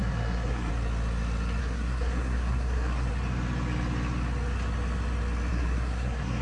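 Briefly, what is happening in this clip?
Zetor tractor's diesel engine running steadily, heard from inside the cab, with a deep, even drone and only slight changes in pitch.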